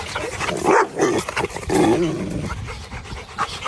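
Rottweiler panting, with a brief louder vocal sound about a second in and a short wavering pitched sound around two seconds in.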